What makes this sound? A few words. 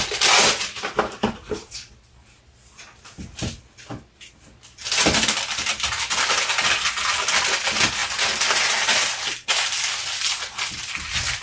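wax paper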